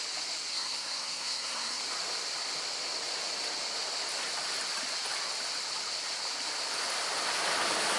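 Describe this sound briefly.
Sea water washing in among rocks.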